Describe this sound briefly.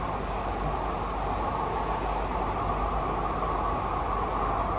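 Singapore MRT train running, heard from inside the carriage, with a steady electric motor whine over the rumble of the ride.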